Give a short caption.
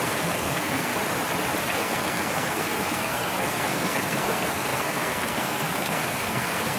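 A small brook flowing over rocks: a steady, even rush of running water.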